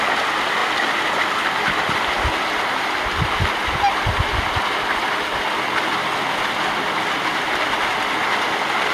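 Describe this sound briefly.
Water splashing steadily into a pond.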